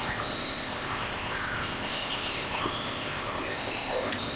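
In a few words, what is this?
ambient noise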